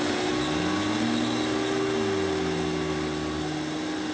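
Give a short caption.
Hoover Celebrity canister vacuum cleaner switched on at low speed on the carpet setting, its motor spinning up to a steady whine with the Quadriflex Powermatic power nozzle's brush running.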